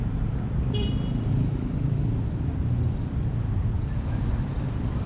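Motorcycle engine rumbling steadily at low speed under wind noise on the microphone. A short, high-pitched horn toot sounds about a second in. All sound cuts off suddenly near the end.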